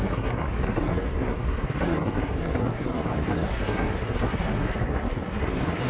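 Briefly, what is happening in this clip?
Wind rushing and buffeting on the microphone of a camera riding on a moving motorcycle, steady throughout with a heavy low rumble beneath.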